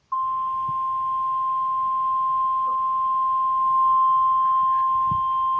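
Emergency Alert System attention tone for a severe thunderstorm warning: one steady, unwavering high tone that switches on abruptly about a third of a second in, with a faint hiss under it, played through a television's speaker.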